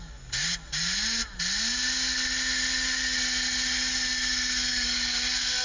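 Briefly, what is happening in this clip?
Tornador air-powered cleaning gun running on compressed air: a loud hiss with a steady hum from its whirling tube.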